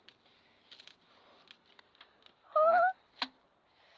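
Wood fire crackling in a metal fire pit, with scattered faint pops. About three seconds in there is a short, high-pitched rising cry, followed by one sharp pop.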